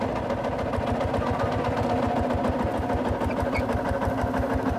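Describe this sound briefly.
Kubota walking tractor's single-cylinder diesel engine running steadily with a rapid, even chugging while it pulls a plough through dry, hard soil. The engine is under load throughout.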